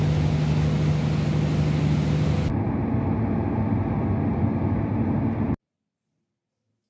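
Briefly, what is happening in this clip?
A ferry's engine hums steadily under the rush of its wake and wind.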